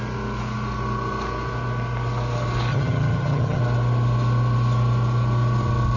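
Restored National pump jack running under its 1.5 hp TEFC electric motor, belt-driven through a 26-to-1 gearbox, a steady machine hum. About five and a half seconds in, a rough low rumble of wind on the microphone breaks in.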